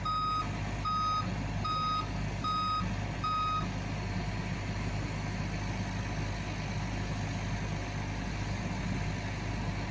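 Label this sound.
truck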